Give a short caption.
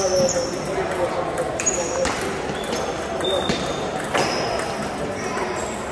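Table tennis ball clicking against paddles and the table in rallies, sharp ticks coming at irregular intervals.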